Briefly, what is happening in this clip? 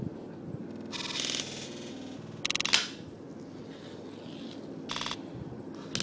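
Fingerboard tricks on a tabletop: several sharp clacks of the small deck popping and landing, and a few short scrapes of it rolling or grinding along a rail.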